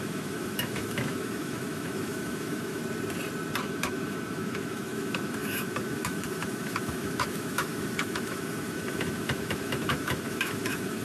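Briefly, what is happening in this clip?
Metal spoon clicking and scraping against a nonstick wok while stir-frying bracken.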